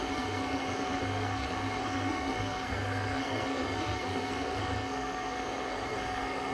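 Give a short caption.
Steady electrical hum of a powered 3D printer, several fixed tones held without change.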